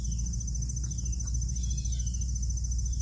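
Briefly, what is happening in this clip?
Insects, crickets by the sound of the tags, trilling steadily at a high pitch.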